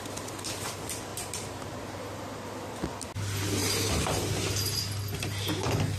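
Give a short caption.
A crow preening on its perch: light clicks and rustles of its beak working through its feathers, in scattered bursts.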